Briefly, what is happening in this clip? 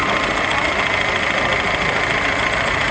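Small live-steam engine on a 2-inch-scale Shay locomotive running steadily, with a fast, even beat and a steady hiss, as a loaded log car rolls slowly along the track.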